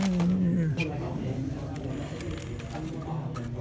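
A sharp click right at the start, then a single voice for about a second with its pitch falling, followed by low, indistinct chatter of people in a busy shop and small handling clicks.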